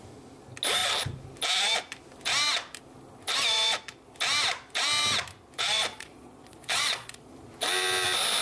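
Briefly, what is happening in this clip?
Electric drill run in a string of short trigger bursts, each spinning up and stopping.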